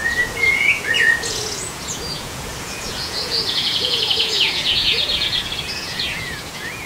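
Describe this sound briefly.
Several wild birds singing.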